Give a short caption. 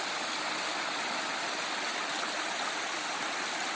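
Water tumbling and splashing over limestone rocks in a pond waterfall, a steady rush that aerates the water.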